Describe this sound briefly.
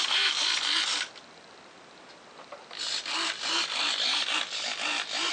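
Small RC servos whirring back and forth in two bursts, with a quick rattling rhythm and a pitch that rises and falls over and over.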